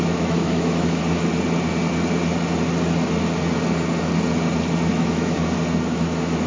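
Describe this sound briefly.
Propeller aircraft's engines and propellers running at a steady cruise, heard from on board as an even, unchanging drone with a low hum.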